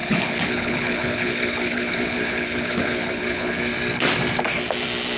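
Steady electrical hum made of several low tones at once, with faint soft thuds of horse hooves on sand arena footing and a burst of hiss about four and a half seconds in.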